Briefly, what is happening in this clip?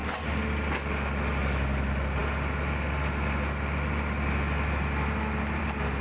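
Mitsubishi hydraulic excavator's diesel engine running steadily under hydraulic load while the boom and bucket dig mud from a ditch, heard from the operator's cab. The engine note shifts slightly now and then as the load changes.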